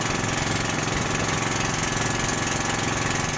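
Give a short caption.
Outrigger boat's engine running steadily under way, a loud drone with many steady tones over a hiss.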